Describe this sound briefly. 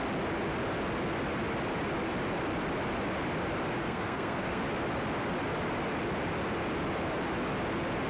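Loud, steady rush of wind and propeller noise on an onboard camera's microphone riding a flying model T-28.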